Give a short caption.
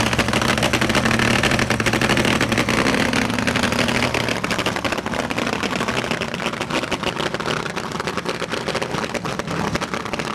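Fuel-injected fuel altered drag car's engine running with a rough, crackling note.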